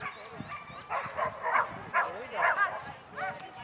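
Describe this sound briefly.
Dog barking and yipping over and over in short, high calls that bend in pitch.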